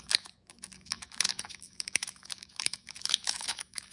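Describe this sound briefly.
Foil wrapper of a Pokémon TCG booster pack being torn open and crinkled by hand.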